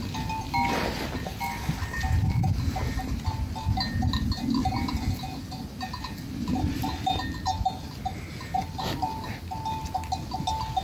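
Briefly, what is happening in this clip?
Flock of sheep grazing, with the faint, short ringing notes of small livestock bells repeating throughout over a low rumble.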